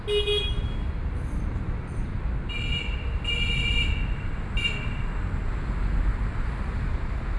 Kongjiang Road, Yangpu District - walking on the road
Walking on the street, various shops walking between residents, Traffic Sound, Binaural recording, Zoom H6+ Soundman OKM II